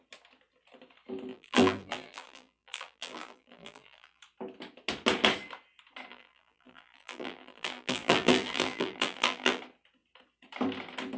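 Vinyl glazing bead of a Silverline window being pressed and snapped into its channel around the glass. Clusters of sharp plastic clicks and knocks, the densest run about eight to nine seconds in.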